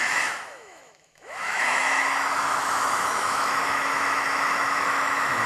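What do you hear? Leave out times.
Hairdryer on its cold setting, blowing steadily: a rushing whoosh with a fixed whine.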